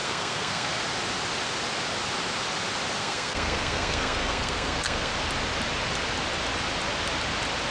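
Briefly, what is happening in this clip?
Steady rushing hiss of outdoor night ambience.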